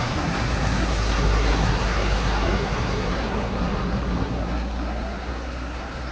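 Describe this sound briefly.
Steady rain with a motor vehicle passing on the wet road.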